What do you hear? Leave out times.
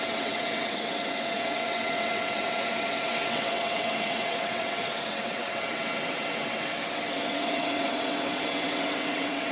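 Vacuum cleaners running: a steady whirring hum with constant high-pitched whine tones, from a stick vacuum pushed over a parquet floor and robot vacuum cleaners working around it.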